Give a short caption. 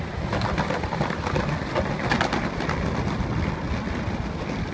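Outdoor skate-park ambience.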